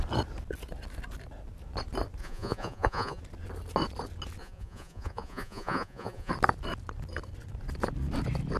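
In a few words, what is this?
pavers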